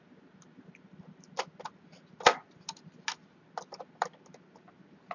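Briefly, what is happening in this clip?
Small plastic parts being handled: a servo pressed into its pocket in the wing and a hot glue gun brought against it. A run of a dozen or so short, sharp clicks and knocks.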